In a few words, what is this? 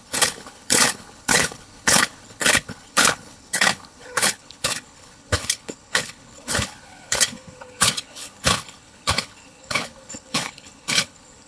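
strikes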